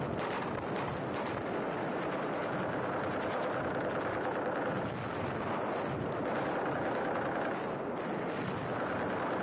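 Loud, steady roar of battle noise: a rumbling din with muffled blasts of artillery and gunfire mixed in.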